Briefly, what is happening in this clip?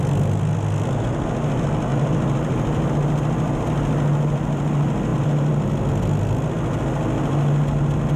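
Ford 8N tractor's four-cylinder flathead gasoline engine running steadily under load while brush hogging, heard close up from the tractor.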